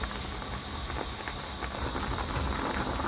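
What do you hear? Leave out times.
A pot of spicy noodle soup boiling on a gas stove, the broth bubbling and crackling, growing steadily louder as it comes to a rolling boil.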